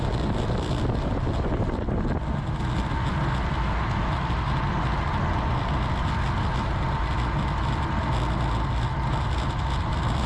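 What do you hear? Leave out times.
Wind buffeting a GoPro's microphone on a racing road bike at speed, a loud steady rush heaviest in the low end, mixed with tyre and road noise.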